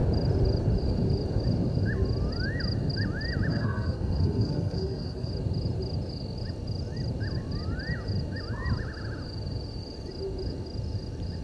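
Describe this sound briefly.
Night bush sounds.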